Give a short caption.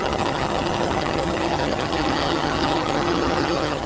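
72-volt Sur-Ron electric dirt bike's motor whining at speed.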